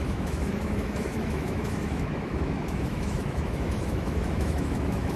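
Steady low rumble of outdoor city background noise, with no single event standing out.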